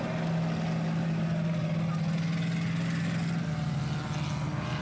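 Dirt-track stock car engines running at race speed as the cars lap the oval, a loud steady drone.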